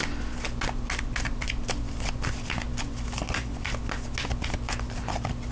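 A deck of tarot cards being shuffled by hand: a steady run of quick, short card clicks and flicks.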